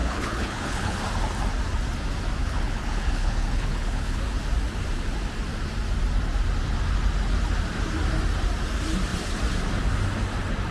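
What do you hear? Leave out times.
City street traffic: cars passing with a steady low rumble.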